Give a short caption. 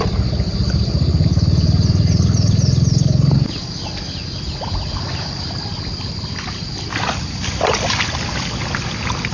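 Outdoor ambience beside a muddy stream.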